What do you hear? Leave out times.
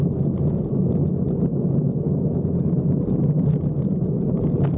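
Subaru rally car's flat-four engine running hard at speed on a gravel stage, heard from inside the cabin, with tyre roar and frequent sharp ticks and clatter of gravel thrown against the car.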